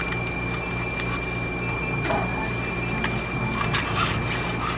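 Steady low electrical hum of clinic equipment, with a thin high whine that stops about two seconds in, a few faint clicks, and a soft rustle near the end.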